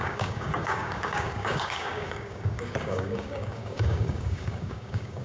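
Table tennis balls clicking off bats and tables in an irregular patter, from the rally at the near table and from the other tables around it, with voices in the hall. A single heavy thump about three and a half seconds in is the loudest sound.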